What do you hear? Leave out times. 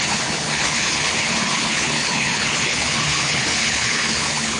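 Sunnen cylinder honing machine running, its spindle turning a hone inside an air-cooled motorcycle cylinder barrel that is stroked back and forth by hand: a steady motor hum with a high whine that wavers up and down.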